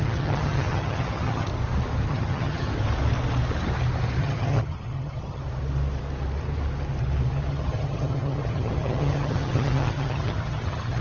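Wind rumbling on the microphone over the wash of water along the shore. The rumble drops suddenly about four and a half seconds in, then slowly builds again.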